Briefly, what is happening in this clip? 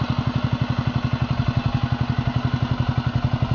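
Kamco power tiller's single-cylinder diesel engine running steadily under load while its rotary tines puddle a flooded rice paddy.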